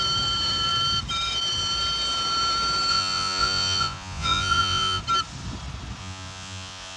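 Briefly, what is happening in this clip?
Steam locomotive whistle blowing.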